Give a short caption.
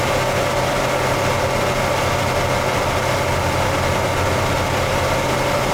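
Titan TFD-12025H12ZP 120 mm PC fan running steadily at 10 volts: an even rush of air with a steady whine over it.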